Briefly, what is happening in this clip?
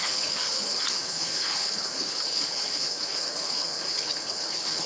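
Steady high-pitched chorus of insects buzzing without a break, with a few brief rustles and sharp clicks scattered through it.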